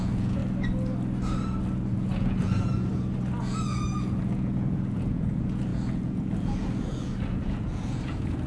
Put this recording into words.
docs moving, water and metal noises, boats and people